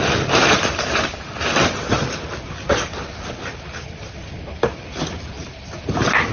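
Handling noise as a wooden speaker cabinet is shifted and pulled out from among plastic sacks and cardboard: rustling and scraping at first, then a few scattered knocks, the sharpest about two-thirds of the way in.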